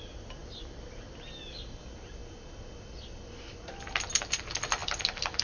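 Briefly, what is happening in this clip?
Small birds chirping and calling outdoors.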